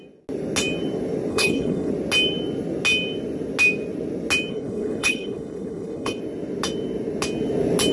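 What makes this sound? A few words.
hammer on anvil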